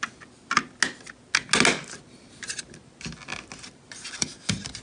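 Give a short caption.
Red-and-white plastic Raspberry Pi case being handled and snapped together around the board: a scattering of sharp plastic clicks and short scrapes.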